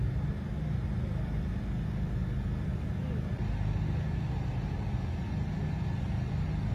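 A steady, loud low rumble, engine-like, with faint voices in the background.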